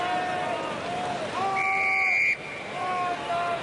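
Referee's whistle blown once in a steady blast of just under a second, about two seconds in, to award a penalty at a scrum. It sounds over crowd noise with held shouts.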